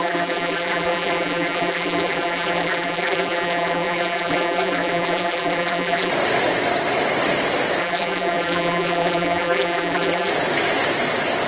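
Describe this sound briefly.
Steady rain, a dense even hiss of countless falling drops that keeps the same level throughout.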